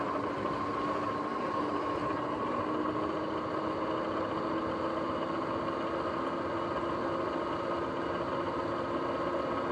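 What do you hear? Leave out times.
Sur-Ron X electric dirt bike under way at a steady cruise. A steady whine from its motor and drivetrain drifts slowly up and down in pitch with road speed, over a rushing hiss of tyre and wind noise.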